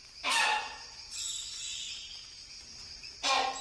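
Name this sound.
hornbill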